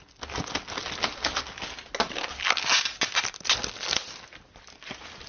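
Clear plastic wrapping on a new wooden serving tray crinkling and crackling as the tray is handled, in irregular bursts that are densest in the middle.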